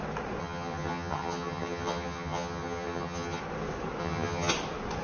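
Light scattered clicks and taps of wires and a screwdriver being worked into the terminals of plastic switch and socket fittings, with one sharper click near the end.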